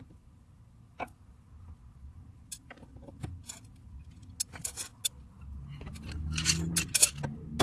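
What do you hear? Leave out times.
Light metallic clicks, taps and scrapes from fitting a new rear shock absorber into its mount on a Honda CR-V.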